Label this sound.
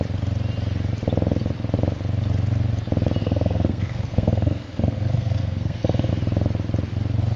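serval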